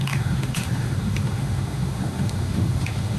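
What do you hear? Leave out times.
Kitten eating dry kibble: irregular sharp crunches as it bites and chews the pellets.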